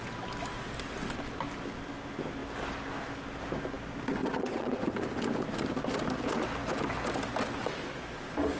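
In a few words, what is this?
lobsters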